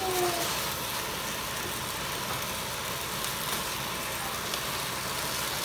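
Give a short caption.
Steady sizzling of instant noodles with beef and broccoli stir-frying in a wok as they are tossed with a wooden spatula.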